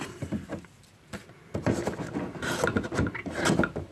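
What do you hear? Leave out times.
Hands handling a plastic packaging tray and cardboard inserts: scattered taps, clicks and rustles.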